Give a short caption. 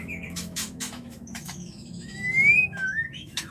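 White-rumped shama (murai batu) in breeding condition, singing.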